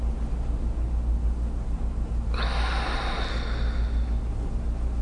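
A person's breath out, a gasp-like exhale of about a second starting two and a half seconds in, over a steady low hum.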